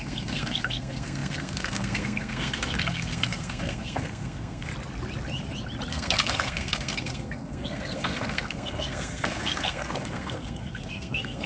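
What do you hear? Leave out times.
Mute swan cygnets dabbling and feeding with their bills at the water's surface close by.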